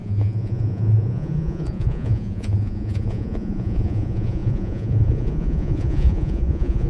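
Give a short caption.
Land Rover engine running hard under acceleration, heard from inside the cabin.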